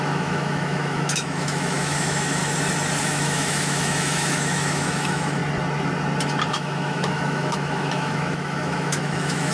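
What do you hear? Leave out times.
Gouge cutting a zelkova bowl on a wood lathe: hissing cuts in stretches.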